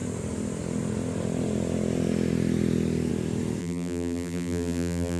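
A motor vehicle engine running steadily, growing a little louder about a second in and holding there.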